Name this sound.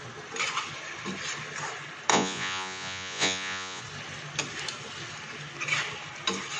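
stirring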